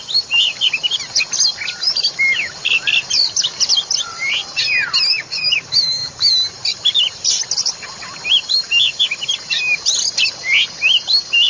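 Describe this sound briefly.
Dense chorus of songbirds chirping and singing in quick, overlapping short notes and slides, over a steady high ringing tone.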